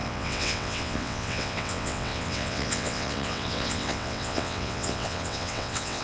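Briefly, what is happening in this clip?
A horse's hooves clip-clopping on a dirt track as it pulls a small cart toward the listener, the hoofbeats sounding as scattered small clicks over the outdoor background.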